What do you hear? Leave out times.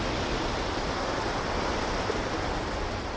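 Ocean surf.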